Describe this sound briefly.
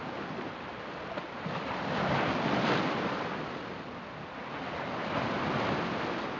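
Ocean surf.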